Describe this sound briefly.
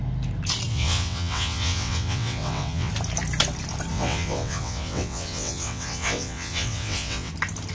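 A sharp click.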